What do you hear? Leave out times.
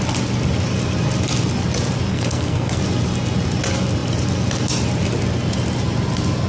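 Cubes of fresh chenna (paneer) frying in hot oil in a pan: a steady soft sizzle with scattered sharp pops and crackles as the cubes are dropped in.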